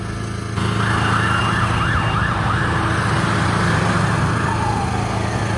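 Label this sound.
siren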